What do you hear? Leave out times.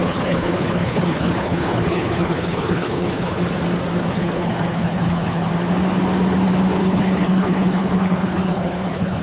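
Ford F250 Super Duty pickup's 5.4-litre V8 running, a steady low hum.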